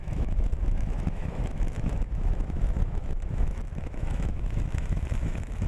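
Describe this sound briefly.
Close-range ground fireworks: a dense, continuous crackle and hiss of sparks from fountains and rising comets, with a steady low rumble under it.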